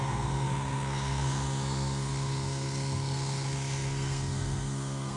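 Battery-powered knapsack sprayer's pump motor running with a steady buzzing hum, while the wand nozzle hisses out a fine mist.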